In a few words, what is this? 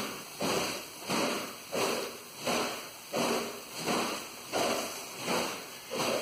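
sword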